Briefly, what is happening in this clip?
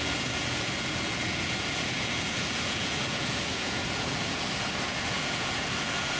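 Steady vehicle noise, a mix of engines running and road traffic, with no distinct events.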